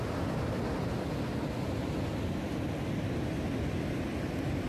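Water overflowing a dam spillway in high water, pouring over the crest into churning whitewater: a steady, unbroken rush.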